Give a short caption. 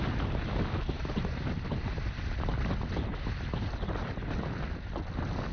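Wind rushing over the microphone of a camera carried down a ski slope, with the steady hiss and scrape of sliding over snow.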